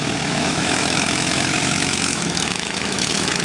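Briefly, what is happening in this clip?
Several racing riding lawn mowers with Briggs & Stratton engines running hard together around a dirt track, the engine noise swelling and fading as the pack comes past.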